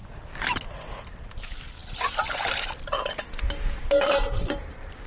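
A hand-held can opener working on a can of chicken broth, liquid being poured, and metal camping cook-set pots being handled. The loudest sound is a clank with a short ring about three and a half seconds in.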